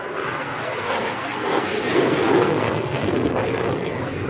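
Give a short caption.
Sukhoi Su-27 Flanker fighter jet flying a display manoeuvre overhead.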